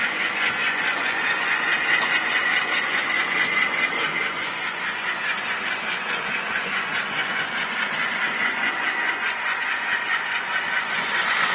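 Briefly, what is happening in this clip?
Model train rolling along the layout track, with a steady high whine and the rattle of the cars' wheels on the rails.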